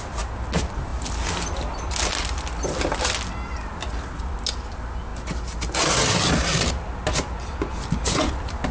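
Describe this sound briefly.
A cardboard shipping box being handled, cut and pulled open by hand: a string of clicks, scrapes and rustles of cardboard.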